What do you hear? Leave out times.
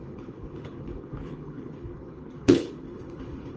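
Handling noise of the SABRE M20 blaster's internal mechanism being fitted back into its receiver by hand: faint ticks and rubbing.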